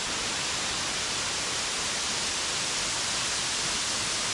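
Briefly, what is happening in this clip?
Rushing white water of the Borovniščica stream and its waterfalls, running high.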